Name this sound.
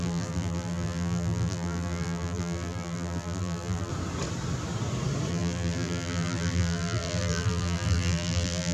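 vehicle engine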